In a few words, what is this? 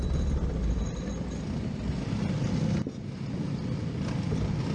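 kart engine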